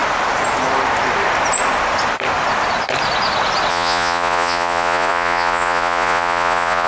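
Steady outdoor background rush that grows a little louder toward the end. A few sharp taps come about one and a half to two and a half seconds in, and faint high bird chirps sound over it.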